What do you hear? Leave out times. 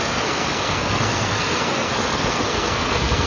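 Steady rain falling, an even hiss.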